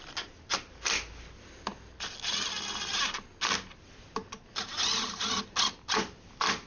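Wrench work on a scooter's muffler mounting bolts: short stretches of rapid ratchet-like clicking, with several sharp metal clinks from the tools and bolts.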